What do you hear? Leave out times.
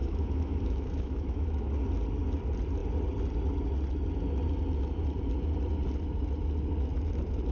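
Wind buffeting the microphone of a bike-mounted camera on a fast downhill coast, a steady low rumble that does not let up.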